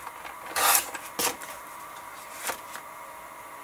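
Sliding-blade paper trimmer cutting a sheet of patterned paper: a short rasping stroke of the blade about a second in, the loudest sound, and a shorter one just after, then a few light clicks as the paper is handled.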